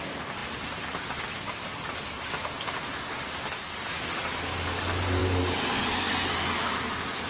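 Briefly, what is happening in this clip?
Rain falling steadily: a constant hiss that swells a few times.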